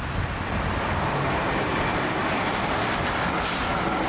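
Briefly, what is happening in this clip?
Busy street traffic with trucks and cars passing: a steady mix of engine rumble and tyre noise.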